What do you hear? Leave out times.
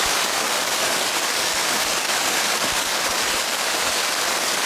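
Heavy rain falling steadily on roofs and paved ground, a dense, even hiss of a downpour.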